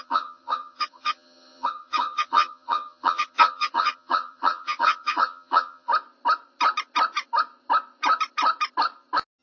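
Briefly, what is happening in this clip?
Common moorhen calls from a lure-call recording.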